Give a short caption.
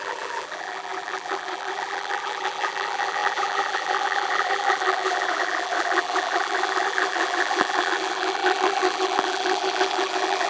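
RC4WD Trail Finder 2 scale crawler's electric motor and gear transmission whining as it crawls over dirt, with a rattle from the drivetrain.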